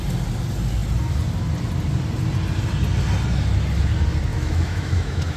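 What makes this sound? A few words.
traffic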